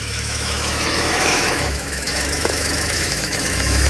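A game-drive vehicle's engine running at low revs, a steady low rumble.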